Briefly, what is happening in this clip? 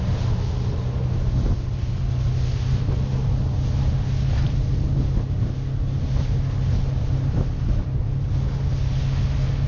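Suzuki 50 hp four-stroke outboard running at a steady cruising note under a small boat under way in a choppy sea. Water rushes and splashes past the hull, and wind buffets the microphone.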